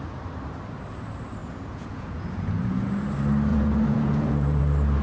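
A motor vehicle's engine running, a low rumbling hum that swells louder about two seconds in and eases again near the end.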